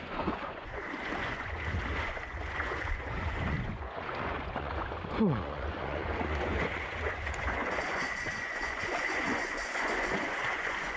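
Water splashing and sloshing as obstacle-race runners wade and crawl through shallow lake water under a wire-mesh net. About halfway through comes a short, loud cry with a falling pitch.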